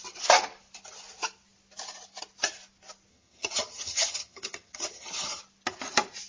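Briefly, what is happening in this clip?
Parts of a drink-can holder being handled and fitted together: scattered light clicks, taps and rubbing.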